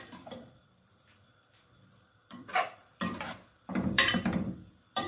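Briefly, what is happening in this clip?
Steel ladle scraping and knocking against a metal pot as minced chicken in oil and yogurt is stirred and mixed, in quick repeated strokes.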